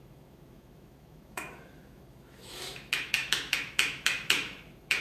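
Sharp plastic clicks and taps from handling a plastic bottle of XTC-3D coating and a small measuring cup. There is one click, then a quick run of about eight clicks, roughly four a second.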